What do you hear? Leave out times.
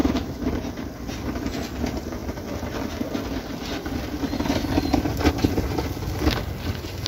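Light crackling and sizzling from a fish grilling in a wire basket over charcoal embers: many small scattered pops.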